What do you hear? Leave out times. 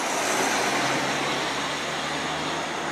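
A vehicle passing nearby.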